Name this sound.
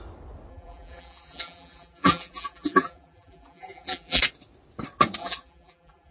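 pouring water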